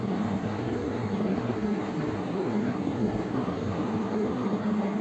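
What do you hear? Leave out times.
Steady hum of electric commuter trains standing at the station platforms, over the even background noise of a large station hall.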